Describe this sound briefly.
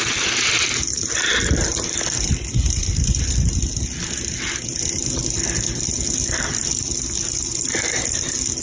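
Harbor Breeze classic-style ceiling fan running fast.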